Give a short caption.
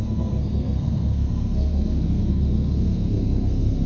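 A deep, steady rumble that slowly grows louder, with no gunshot heard.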